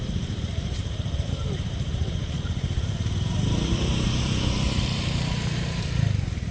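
A motor vehicle's engine passing by, growing louder from about two and a half seconds in and fading away near the end.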